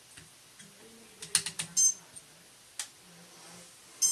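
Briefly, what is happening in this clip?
Light clicks and taps from hands working at a Phoenix electric spinning wheel.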